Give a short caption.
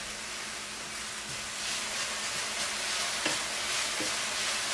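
Shredded vegetables and green and red pepper strips sizzling in a hot frying pan while a wooden spatula stirs and tosses them, with scattered knocks and scrapes of the spatula against the pan.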